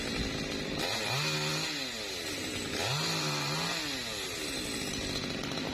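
Chainsaw running while cutting small branches off a Java plum tree, revved up to full speed twice for a second or two each time, then easing back to a lower speed.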